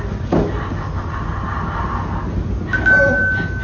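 A single clear, steady tone like a chime or beep rings for about a second near the end, starting with a sudden onset. A short click comes about half a second in.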